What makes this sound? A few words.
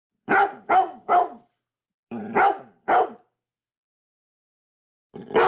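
dog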